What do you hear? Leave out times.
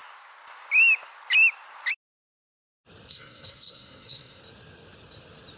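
Wood sandpiper calling: a rapid run of sharp, arched notes.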